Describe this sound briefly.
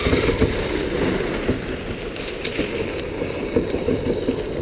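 Redcat Gen8 RC crawler truck driving through dry leaf litter: its tyres rustle and crunch the leaves over a low steady rumble, with sharper crackles now and then.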